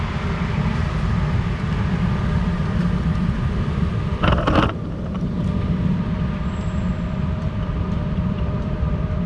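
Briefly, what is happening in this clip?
City street ambience: a steady low rumble of traffic noise with a constant mechanical hum.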